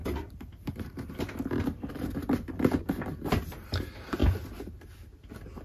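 Hands handling a large cardboard box set and its plastic-wrapped contents: faint, scattered light taps, scrapes and rustles as the stiff panels are lifted and moved.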